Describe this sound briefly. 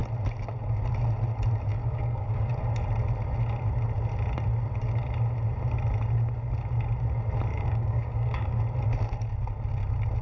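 Bicycle ride heard through a handlebar-mounted GoPro Hero 4 in its housing: a steady low rumble of tyre and handlebar vibration.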